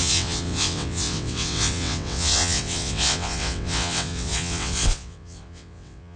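Foil wrapper of a 2021 Bowman Baseball hobby pack crinkling and tearing as gloved hands open it, with a single sharp click about four and a half seconds in.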